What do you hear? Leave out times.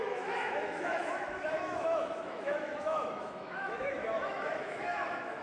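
Several spectators' voices calling out and talking over one another in a reverberant gym, shouting encouragement to a wrestler on the mat.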